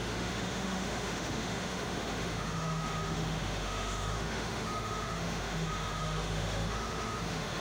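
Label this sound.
wheel loader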